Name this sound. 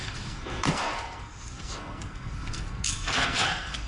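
knocks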